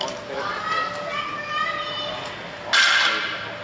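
Distant voices echoing in a large hall, then a short, sharp, loud noise about three seconds in.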